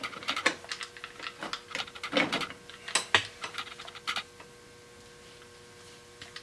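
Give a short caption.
Irregular light metallic clicks and clunks of a Polaris Magnum 500 transmission's gears, shift forks and case being wiggled and worked by hand to line them up. The clicks come in small clusters.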